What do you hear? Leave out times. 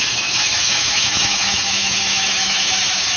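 Genova Maverick Big Dipper rear hub's six-pawl freehub making its loud cricket-like buzz as the rear wheel coasts freely. It is a dense, rapid run of ratchet clicks whose pitch slowly falls as the wheel gradually loses speed.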